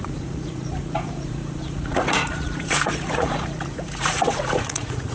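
A small boat poled through shallow flood water: a few sharp knocks and splashes of the pole and hull, starting about halfway through, over a low steady hum.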